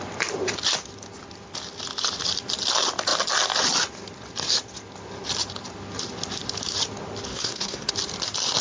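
Cadbury Dairy Milk chocolate bar wrapper crinkling and tearing as it is opened, in several bursts of rustling, the longest between about two and four seconds in.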